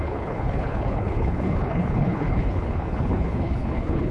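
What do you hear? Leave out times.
Airbus A220-300 jet engines (Pratt & Whitney PW1500G geared turbofans) running at low taxi thrust as the airliner rolls past: a steady rushing noise with a faint high whine.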